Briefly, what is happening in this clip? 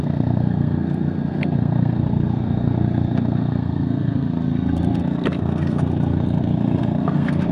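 Small engine of an outrigger fishing boat running at a steady speed under way.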